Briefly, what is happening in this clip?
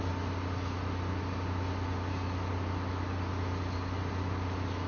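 A steady low hum from a running machine, unchanging in pitch and level, with a few faint clicks.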